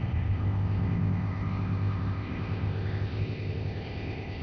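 A vehicle engine idling with a steady low hum, its pitch shifting slightly about halfway through.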